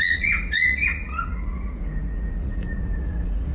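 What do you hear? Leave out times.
Cockatiel singing.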